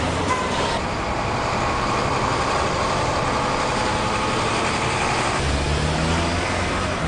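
City street traffic: cars and trucks passing with their engines running. About five and a half seconds in, a deeper engine note comes in and rises slightly.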